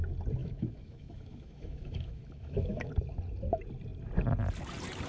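Muffled underwater sound of water moving in a live-bait tank, with a few dull knocks as a hand reaches in among the baitfish. Near the end it changes to open-air wind and sea noise.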